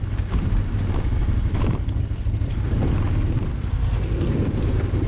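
Adventure motorcycle riding on a gravel road, heard from a camera on the bike: a low engine drone mixed with wind noise on the microphone, with a sharp knock about two seconds in.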